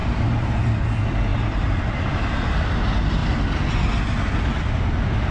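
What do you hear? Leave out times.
BNSF freight train rolling by: a steady, loud rumble and hiss of wheels on rail that holds without a break.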